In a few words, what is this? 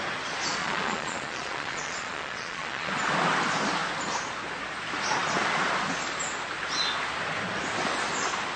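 bird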